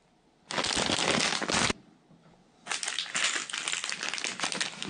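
Clear plastic lure packaging crinkling and crackling as it is handled: one burst of about a second starting under a second in, then after a short pause a longer run of crackles and small clicks.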